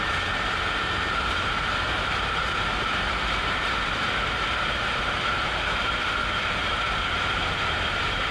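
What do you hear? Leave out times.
Engine room din of a B&W two-stroke marine main engine running at 51 rpm.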